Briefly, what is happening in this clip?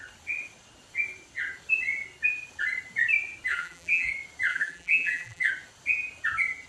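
Yellow-vented bulbul (trucukan) singing loudly in quick runs of short whistled notes.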